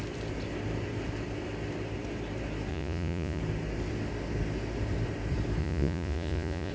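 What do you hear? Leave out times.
Steady low hum and rumble of an idling engine, with a few faint clicks.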